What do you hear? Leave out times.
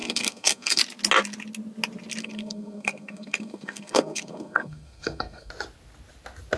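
Hard plastic clicks, taps and scrapes from a screwdriver and hands working on the case of a Panasonic RC-70 spherical clock radio during reassembly.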